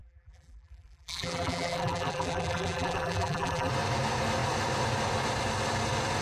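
Handheld gas torch flame running with a steady, loud hiss. It cuts in suddenly just over a second in and stops abruptly near the end.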